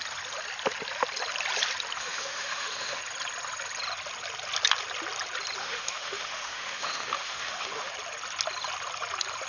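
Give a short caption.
Stream water trickling steadily, with sharp clicks and taps from pearls and mussel shells being handled.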